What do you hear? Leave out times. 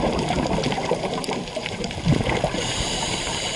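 Scuba regulator breathing underwater.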